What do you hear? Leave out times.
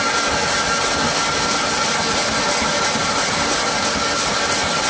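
A Will MZAK-Fa-H paper ruling machine from 1959 running reel-to-sheet at 110 m/min.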